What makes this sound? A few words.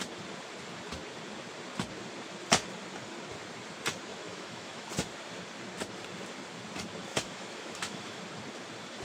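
hoe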